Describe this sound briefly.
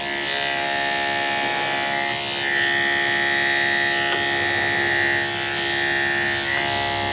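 Electric dog-grooming clipper with a #10 blade, running steadily with a constant motor hum as it shaves a dog's belly fur close; its higher tone dips briefly a few times.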